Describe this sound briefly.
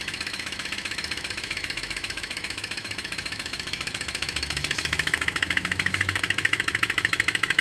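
Two-cylinder thermal-lag Stirling engine running on residual heat after its burners are put out: a fast, even mechanical clatter from its pistons, cranks and flywheel. It fades slowly over most of the stretch.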